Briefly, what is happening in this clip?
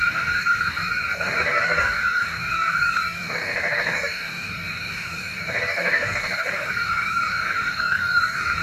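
Frogs croaking.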